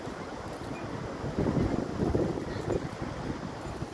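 Wind buffeting the microphone in uneven gusts over the steady rush of fast-flowing water from a lake spillway.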